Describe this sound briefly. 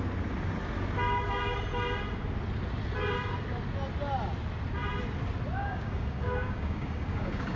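Busy city street traffic: a steady low rumble of engines.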